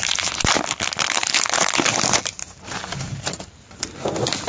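Trading card pack wrapper crinkling and tearing as it is opened by hand. It is loud and dense for the first two and a half seconds, with a sharp snap about half a second in, then fades to quieter rustling.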